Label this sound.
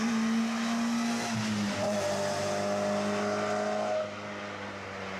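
race car engine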